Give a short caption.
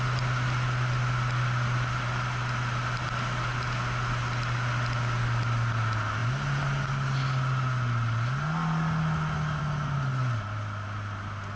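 Citroën ZX Dakar's engine heard from inside the cabin at speed on track, over road and wind noise.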